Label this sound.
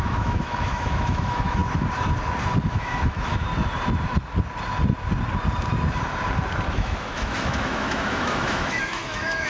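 car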